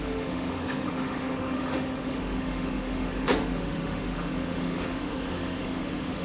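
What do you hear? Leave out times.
Volvo FE 320 truck's diesel engine running steadily while it powers the HIAB loader crane's hydraulics as the crane's grab swings back over the truck.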